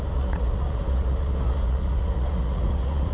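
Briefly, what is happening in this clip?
Fishing boat's engine running steadily under way, with wind rumbling on the microphone and the wake washing behind the stern.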